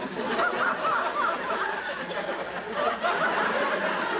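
Studio audience laughing: many people breaking into laughter all at once, which carries on steadily.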